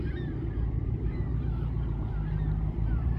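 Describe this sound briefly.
Gulls calling over and over, short rising and falling cries, above the steady low rumble of an idling engine.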